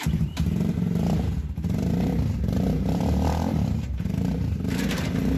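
Sport motorcycle with an aftermarket slip-on exhaust starting up about a quarter second in and then running loudly, with a few swells of throttle.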